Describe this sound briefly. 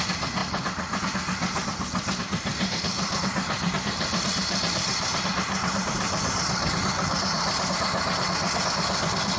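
Steam tank locomotive hauling passenger coaches, its exhaust chuffing in a fast, even rhythm and growing steadily louder as the train approaches.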